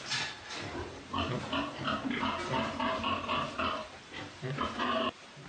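Pigs grunting in a rapid run of short calls, about four a second, which cut off suddenly near the end.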